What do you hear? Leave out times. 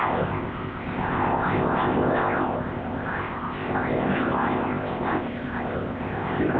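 Twin Pratt & Whitney Canada PW306 turbofans of a Cessna 680 Citation Sovereign business jet passing overhead.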